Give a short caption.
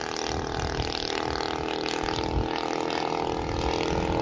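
Valach Motors VM 120 B2-4T two-cylinder four-stroke petrol engine of a giant-scale RC Zlin XII model plane, running steadily in flight with its propeller, a continuous drone that grows gradually louder.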